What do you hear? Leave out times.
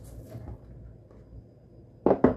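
A cardboard watch box being opened and unpacked by hand.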